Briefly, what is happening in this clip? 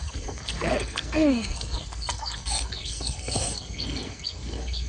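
River water lapping and splashing against a raft, over a steady low rumble of wind on the microphone.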